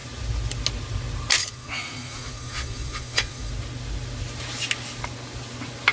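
Kalibrgun Cricket air rifle's breech block and barrel/air tube assembly clicking and knocking as the parts are handled and fitted together: one loud sharp click about one and a half seconds in, then a few fainter clicks.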